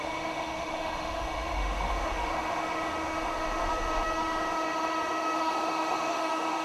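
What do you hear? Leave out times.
Handheld electric heat gun running steadily, its fan motor giving a constant whine over the rush of hot air as it fuses fresh inkjet ink on transfer paper.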